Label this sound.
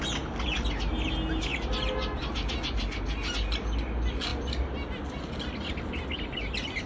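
budgerigar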